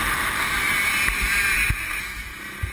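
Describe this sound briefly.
Motocross bike engine heard from onboard, revving hard and easing off again and again, its pitch climbing through the gears on each run.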